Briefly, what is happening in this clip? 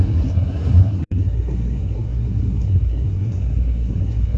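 A train running along the track, heard from the driver's cab.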